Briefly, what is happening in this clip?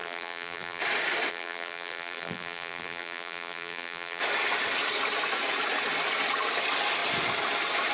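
Steady rush of flowing water in a homemade aquaponics system.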